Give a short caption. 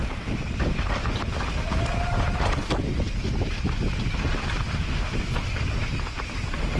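Mountain bike rolling fast down a dirt trail: tyres running over dirt, roots and stones, with the bike's chain and frame rattling and knocking over the bumps and wind buffeting the microphone.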